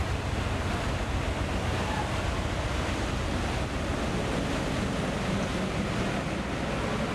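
Steady rush of wind buffeting the microphone together with the wash of sea water, heard from the open deck of a moving ferry.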